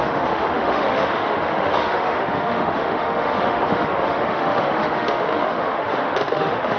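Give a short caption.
Fireworks and firecrackers going off in a dense, unbroken crackle of countless small bangs, steady and loud throughout.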